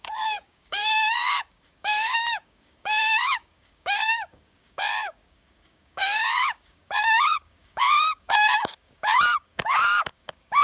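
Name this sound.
magpie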